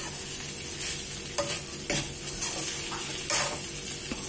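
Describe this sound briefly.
Rice stir-frying in a wok: a steady sizzle.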